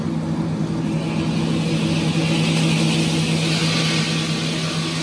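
Multi-blade stone-cutting saw running through a stone block under water spray: a steady machine hum with a hiss of spray and cutting that swells from about a second in.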